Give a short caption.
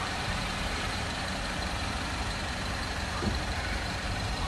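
Steady background rumble and hiss with no distinct events, heaviest in the deep low end.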